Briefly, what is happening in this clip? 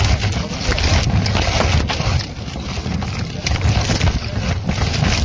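Spruce branches rustling and scraping against the stranded quadcopter's on-board camera as the tree is shaken, with many sharp clicks and knocks over a low rumble of buffeting on the camera's microphone.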